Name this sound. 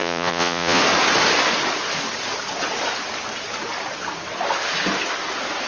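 sea waves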